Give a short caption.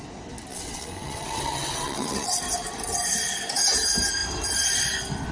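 Electric tram pulling away from a stop, its motor whine rising as it gathers speed over a low rumble of wheels on rails.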